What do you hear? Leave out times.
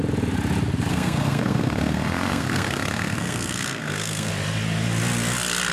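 Sport quad (ATV) engines revving up and down repeatedly as riders spin donuts, the engine note rising and falling over and over.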